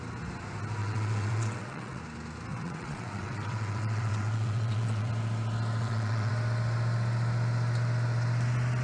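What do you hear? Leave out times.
Ford F-150 pickup engine running under load as the truck pulls itself out of a mud hole, its turning rear wheel winding winch line onto a drum bolted to the wheel.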